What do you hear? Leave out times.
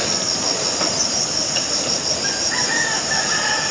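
Steady high-pitched insect chorus with a fast pulsing shimmer, with a few faint short whistles over it now and then.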